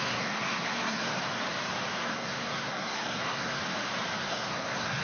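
Heavy rain pouring down in a steady hiss onto a city street, with a car's tyres swishing through the water on the road as it drives past.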